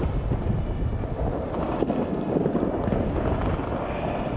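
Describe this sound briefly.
Wind buffeting the microphone over a steady low rumble, with scattered sharp pops and cracks from distant fireworks going off across the city.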